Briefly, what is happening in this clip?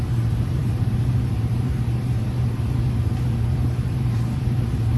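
Steady low mechanical hum with a faint even hiss: the running noise of the hall's fans or ventilation.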